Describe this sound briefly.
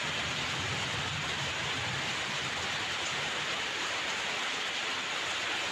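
Heavy downpour: steady rain hissing on the roofs and water pouring off the roof edges, splashing onto the ground.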